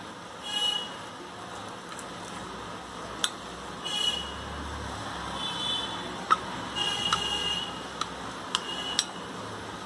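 A metal spoon spreading a grated paneer and cheese filling on buttered bread, tapping and scraping against the bread and plate with sharp clicks several times in the second half. A few short high tones sound in the background.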